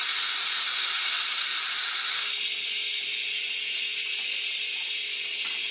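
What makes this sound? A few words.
espresso machine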